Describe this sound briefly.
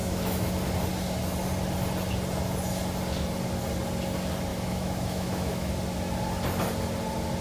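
Kawasaki Kinki Sharyo C151 metro train heard from inside the carriage while running: a steady rumble of wheels on rail under a steady hum.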